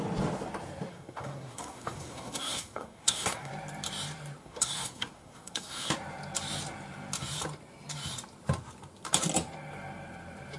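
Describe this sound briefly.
Kitchen knife peeling and cutting a daikon radish on a wooden cutting board: scraping strokes and irregular clicks and knocks of the blade.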